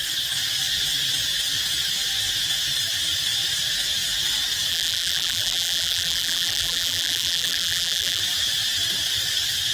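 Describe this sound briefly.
Steady chorus of insects droning at a high pitch without a break.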